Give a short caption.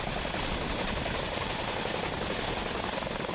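Boeing CH-47 Chinook tandem-rotor helicopter hovering close by, its rotors beating rapidly over a steady high turbine whine, under load while dipping and lifting a water bucket.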